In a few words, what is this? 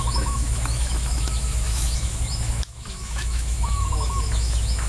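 bird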